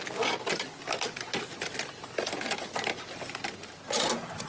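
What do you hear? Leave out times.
Irregular clicks, knocks and rattles of plastic and metal interior parts being handled and fitted into an old Mercedes-Benz sedan: dashboard trim and the front seat being pushed into place.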